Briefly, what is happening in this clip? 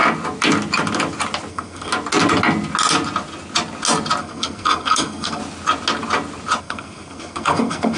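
Metal pilot and manifold tube fittings handled with a small wrench and threaded into a water heater's gas control valve: irregular light clicks, taps and scraping, busiest in two stretches.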